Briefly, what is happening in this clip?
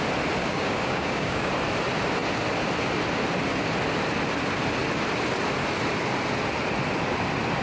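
Heavy rain pouring down: a steady, loud rush that does not let up.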